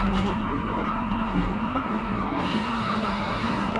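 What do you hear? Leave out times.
Bicycle riding along a gravel tow path.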